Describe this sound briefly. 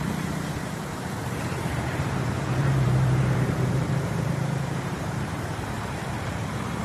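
Road traffic.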